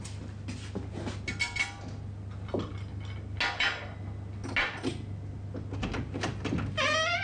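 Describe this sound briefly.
Dishes and cutlery clinking and rattling on a laid dining table, in a few separate bursts, over a steady low hum.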